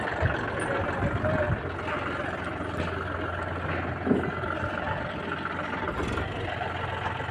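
John Deere 5405 4x4 tractor's diesel engine running steadily.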